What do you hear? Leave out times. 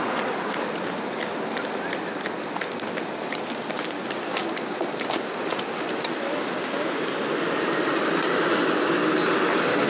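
Road traffic at a busy city intersection.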